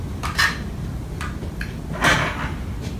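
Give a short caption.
Steel guide rods being worked into a 3D-printed plastic x-axis part.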